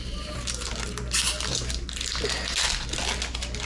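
Crinkling and rustling from hands handling and flipping through freshly opened Pokémon trading cards, in irregular short bursts.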